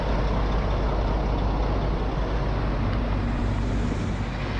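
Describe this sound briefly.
Heavy diesel truck engine running steadily while a stuck semi tractor is pulled back through mud.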